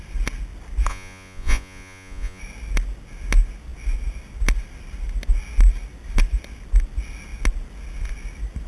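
Footsteps hiking up a steep dirt trail, with a sharp click and a low thud from the body-worn action camera jostling at each step, about three steps every two seconds.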